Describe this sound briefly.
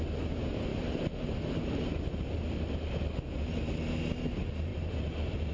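Triumph Tiger 800 XC's three-cylinder engine running under way, with a steady rush of wind noise over the microphone.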